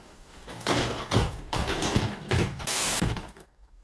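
A run of knocks, thuds and clatter as a hard-shell plastic suitcase is handled and carried through a door, with a short burst of hiss about three seconds in.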